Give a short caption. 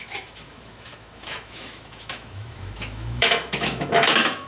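Irregular metallic clinks and knocks of a hand tool on the snowblower's steel skid plate and housing as the skid-plate bolts are adjusted, with two quick runs of clicks later on.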